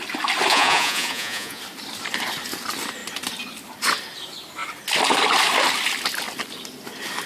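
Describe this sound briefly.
Dogs splashing water in a shallow plastic paddling pool, led by an Irish red setter puppy: several bursts of splashing.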